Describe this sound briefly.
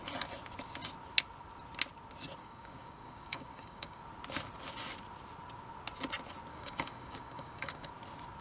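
Origami paper being folded and creased by hand: irregular soft crinkles, clicks and rustles of the paper under the fingers, over a faint steady whine.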